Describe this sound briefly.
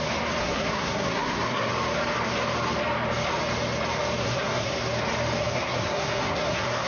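Airless paint sprayer spraying pre-catalyzed lacquer: a steady hiss over a low running hum, with faint regular ticks.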